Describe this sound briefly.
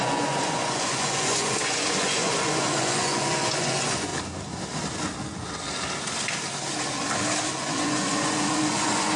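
Terex Fuchs MHL 250E material handler running, its hum stepping up and down in pitch as the hydraulics work. Its grapple picks up and drops scrap wood, with repeated cracking, splintering and clattering.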